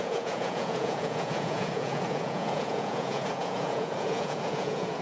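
Chicago 'L' train moving along the elevated tracks close by: a loud steady rumble with a rapid clatter of wheels over the rail joints.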